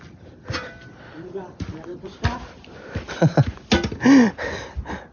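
A person's voice: short wordless exclamations and breaths, one drawn out with a rise and fall in pitch a little past the middle, and a short word at the end.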